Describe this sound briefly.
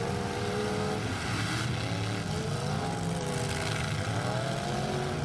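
Several demolition-derby pickup trucks' engines revving hard over one another, their pitch constantly climbing and falling as they push and ram in the mud, with occasional bangs from hits.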